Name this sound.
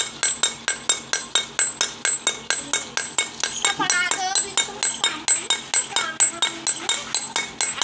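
hammer and chisel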